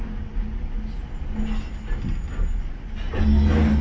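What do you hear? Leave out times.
Hiroshima Electric Railway 700-series tram running on street track, heard from inside the car: a steady low rumble of motors and wheels.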